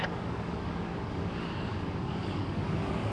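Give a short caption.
Federal STH-10 fire siren holding a steady tone, faint under a broad rumble of traffic.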